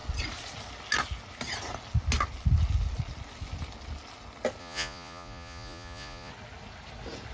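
Fish pieces frying in a two-handled steel wok, a steady sizzle, while a metal ladle stirs them and clinks sharply against the pan a few times in the first five seconds.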